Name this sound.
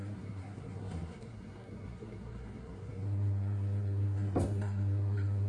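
kitchen appliance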